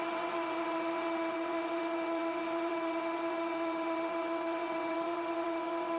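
Football TV commentator's goal call, the "gol" held as one long unbroken note at a steady pitch, over the noise of the stadium crowd.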